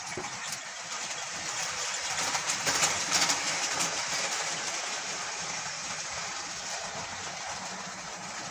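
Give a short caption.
Model railway locomotive running laps of a track layout.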